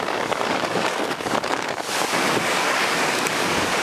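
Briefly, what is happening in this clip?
Hurricane-force wind blowing with heavy rain, gusting and buffeting the microphone.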